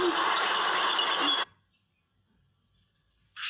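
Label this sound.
pigeon; owl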